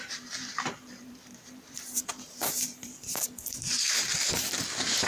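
Handling noises of a printed paper photo being stuck onto a wall: a few sharp clicks and taps about halfway through, then a stretch of paper rustling near the end.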